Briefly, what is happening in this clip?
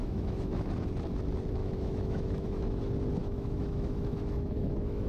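A vehicle engine droning steadily at freeway cruising speed, its pitch wavering a little, over heavy wind rumble on the microphone.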